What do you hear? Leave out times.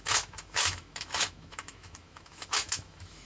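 Plastic 3x3 Rubik's cube being turned by hand: irregular clicking and clacking of the layers rotating, in quick runs with short pauses between.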